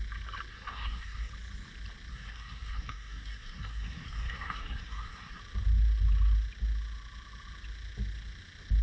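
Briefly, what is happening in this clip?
Kayak being paddled on calm water: paddle strokes dipping and splashing, with low rumbling bumps and small knocks of the paddle against the hull, in uneven swells.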